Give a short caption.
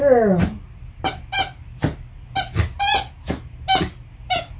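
A squeaky plush dog toy squeaked again and again as a small dog bites down on it.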